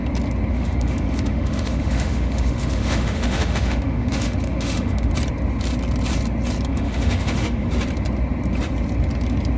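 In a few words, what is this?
foil wrapper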